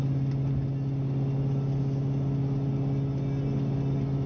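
2015 Mustang GT's 5.0 L Coyote V8 with Stainless Works long-tube headers, X-pipe and exhaust, heard inside the cabin while cruising steadily at about 65 mph: a steady low exhaust drone over road noise.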